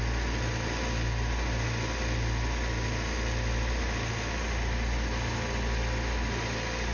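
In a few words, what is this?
engine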